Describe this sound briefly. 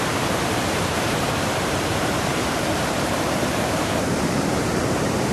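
Fast mountain stream rushing white over boulders, a steady churning of water.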